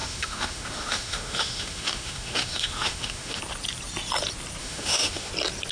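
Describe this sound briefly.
A person chewing and biting crunchy food close to the microphone: spicy Isan papaya salad with chicken feet and mixed seafood, and raw yardlong beans, with many sharp irregular crunches and clicks.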